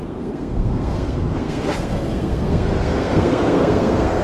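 Surf breaking and washing up a sandy beach, with wind buffeting the microphone. The wash swells louder about three seconds in.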